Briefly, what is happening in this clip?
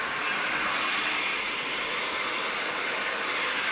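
Hand-held hair dryer blowing steadily at close range.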